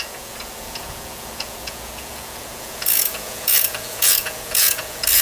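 Ratchet wrench tightening the propeller nut on an outboard's prop shaft: a few light clicks, then, about halfway through, six short ratcheting strokes about two a second.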